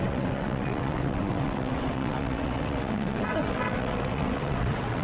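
Steady road traffic noise from passing cars, with a short voice about three and a half seconds in.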